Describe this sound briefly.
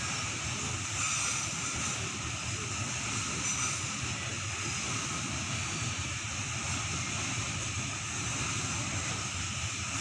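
Long Babaranjang coal train's open coal wagons rolling past, a steady rumble and clatter of steel wheels on rail, with high-pitched ringing or screeching that comes and goes.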